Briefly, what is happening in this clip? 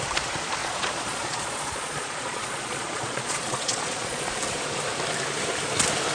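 Rocky creek rushing over a small cascade, the running water growing steadily louder as it comes closer.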